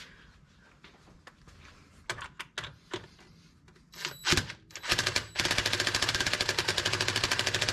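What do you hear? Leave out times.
Tools at work refitting a Polaris RZR Pro XP's secondary clutch on its bolt.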